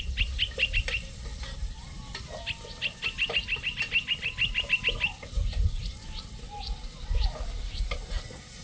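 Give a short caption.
A spoon stirring and knocking in a metal pot over a wood fire.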